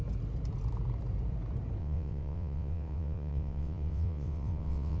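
Steady low rumble of a car driving along a winding hill road, engine and tyre noise heard from inside the cabin.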